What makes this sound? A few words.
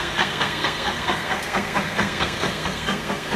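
steam locomotive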